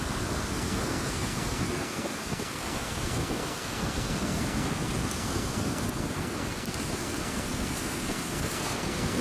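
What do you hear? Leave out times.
Steady wind rumbling and buffeting on the microphone, over the wash of surf on a pebble beach.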